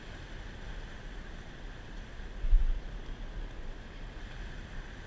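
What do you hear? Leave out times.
Wind buffeting the microphone over a steady wash of surf breaking on the rocks below.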